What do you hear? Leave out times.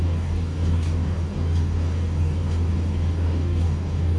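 Steady low mechanical hum with a few faint clicks.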